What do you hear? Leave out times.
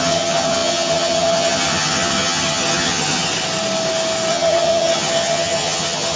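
Carpet cleaner running steadily while its hose hand tool sucks water up from the carpet: a constant rush of suction air with a steady whine through it.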